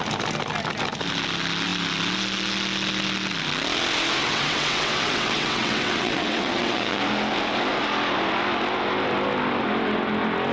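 Supercharged nitro-burning engine of a fuel altered drag car: a crackling idle, a steady rev from about a second in, then a loud full-throttle launch from about three and a half seconds in that stays loud to the end.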